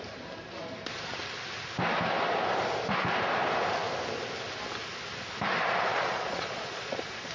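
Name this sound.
gunshot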